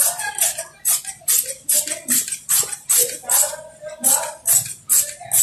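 Large tailor's shears snipping through trouser cloth in a steady run of cuts, about two to three a second.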